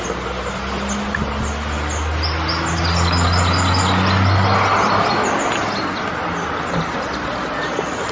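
A low, steady engine hum from a motor vehicle swells to its loudest about four to five seconds in and then stops, while small birds chirp in short repeated notes over the first few seconds.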